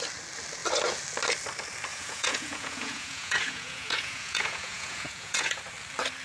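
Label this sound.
wok stir-frying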